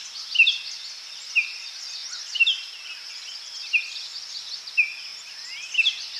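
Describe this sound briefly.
Nature ambience.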